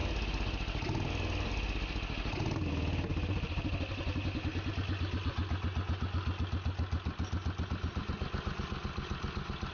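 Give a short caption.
Newly built, tuned Ariel 500 single-cylinder four-stroke motorcycle engine running.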